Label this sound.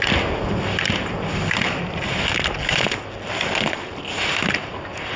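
skis on snow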